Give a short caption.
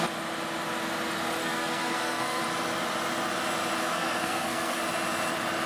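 John Deere 6190R tractor's six-cylinder diesel engine running steadily under load as it drags a silage trailer through deep mud.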